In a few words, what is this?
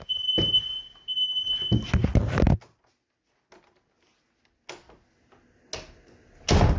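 smoke alarm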